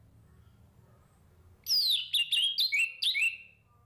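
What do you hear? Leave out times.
Orange-headed thrush singing.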